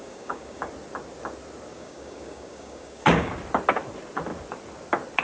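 Table tennis rally: the ball clicking off bats and table, faint at first, then a loud thud about three seconds in followed by a quick run of sharper hits.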